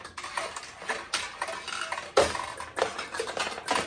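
Steel balls clattering and clinking in a vintage Heiwa Single Shot pachinko machine as it is played: a busy run of small metallic ticks, with a louder clack about two and a half seconds in.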